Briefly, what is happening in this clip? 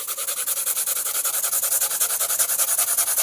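Hard graphite pencil scratching rapidly back and forth on drawing paper, hatching and cross-hatching a shading square.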